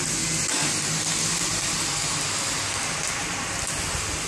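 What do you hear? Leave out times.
Strands of gram-flour gathiya dough frying in hot oil: a steady sizzle, with a few sharp knocks.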